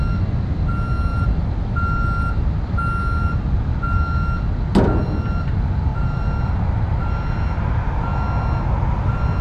Niévroz, Impasse dAlsace, near the dam
A mule and an electric gate, drone coming from the dam.
SD-702, Me-64, NOS